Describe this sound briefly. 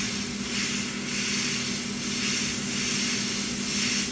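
Airbrush spraying primer in a steady hiss onto a small plastic model part, the canopy slide, with a low steady hum underneath.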